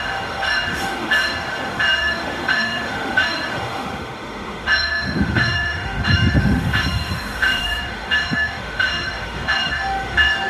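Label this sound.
train bell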